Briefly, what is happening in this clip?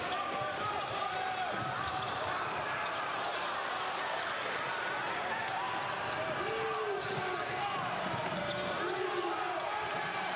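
Basketball arena sound with crowd noise and voices, and a basketball bouncing on the hardwood.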